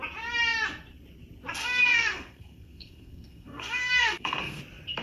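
Domestic cat meowing three times, each call rising then falling in pitch, the middle one loudest. A brief scuffing noise follows the third meow.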